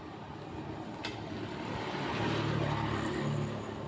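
A motor vehicle's engine passing on a road, growing louder to a peak about three seconds in and then easing off. A single sharp click a little over a second in.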